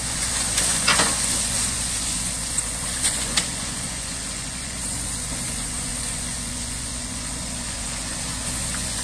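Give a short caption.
New Holland Kobelco E 50.2 C mini excavator's diesel engine running steadily, over the rush of stream water pouring through the breached beaver dam. Scattered sharp knocks come as the bucket works through sticks and debris in the water.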